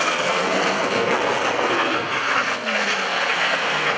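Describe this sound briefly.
Boeing F/A-18 Hornet jets, each with twin General Electric F404 engines, making loud, steady jet noise during high-speed passes.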